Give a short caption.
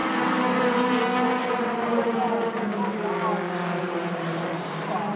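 A pack of compact stock cars racing together, several engines running at once at different pitches and rising and falling as the drivers get on and off the throttle through the turns.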